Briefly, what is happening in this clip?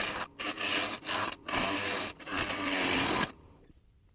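Turning gouge cutting into a spinning silver maple bowl blank on a wood lathe: a rough scraping rush of shavings coming off in many short, quick bursts.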